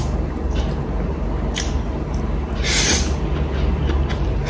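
Close-miked eating of stir-fried instant noodles: a few short airy slurps, the strongest about two and a half seconds in, with wet chewing between them.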